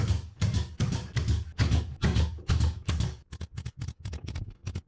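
Pneumatic pin nailer firing pins into plywood panelling: about ten sharp shots, roughly two a second, followed near the end by a quicker run of lighter clicks.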